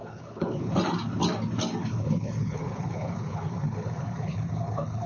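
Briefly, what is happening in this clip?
Stone chakki mill with natural grinding stones running steadily, grinding turmeric into fine powder.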